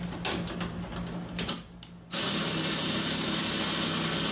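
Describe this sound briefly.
Cordless power tool with a 10 mm socket spinning bolts out of the electric fan mount.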